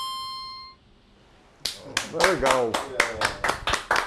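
A harmonica holds its final note, which fades out about a second in. After a short pause, a small group starts clapping in a steady rhythm, about four claps a second, with a voice calling out over the claps.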